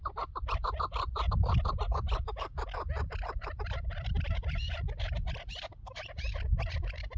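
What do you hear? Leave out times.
Chukar partridge calling.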